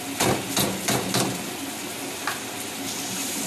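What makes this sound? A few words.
cooking spoon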